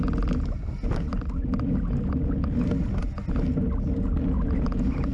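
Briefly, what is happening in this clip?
Mountain bike riding fast down a gravel forest trail: steady wind rumble on the microphone over the hiss of knobbly tyres on loose gravel, with short knocks and rattles as the bike hits bumps.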